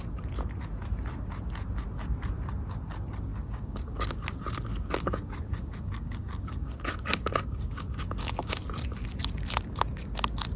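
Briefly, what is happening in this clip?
A lop-eared rabbit munching fresh vegetables, its teeth giving a fast steady run of small crunching clicks.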